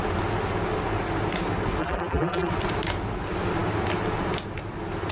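A plastic 3x3 Rubik's cube being turned by hand, its layers giving a scattering of short, sharp clicks at uneven intervals over a steady background hiss.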